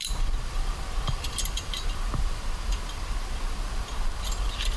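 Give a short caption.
Metal climbing gear on a trad rack, carabiners and cams, clinking a few times.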